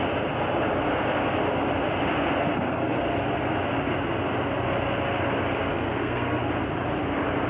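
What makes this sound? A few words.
ship engine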